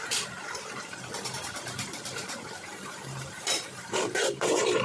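A metal spoon clinking against an aluminium kadai while spices go onto frying tomato puree: one sharp tap near the start, a run of faint ticks in the middle, then louder clinks and scrapes near the end as stirring begins.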